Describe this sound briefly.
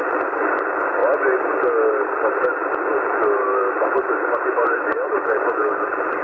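CB transceiver on single sideband (USB) receiving a weak, distant station: a voice barely readable under a steady, narrow-band hiss, with faint regular clicks.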